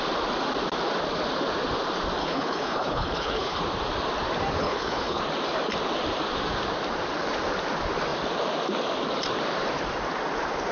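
Fast creek water rushing steadily over rocks, heard close up, with a few short sharp clicks about halfway through and again a few seconds later.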